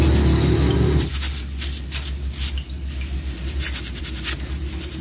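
Steel-wool scourer scrubbing caked dirt off a Honda CD 70's aluminium engine head and casing in quick, irregular scraping strokes. A low steady hum underneath stops about a second in.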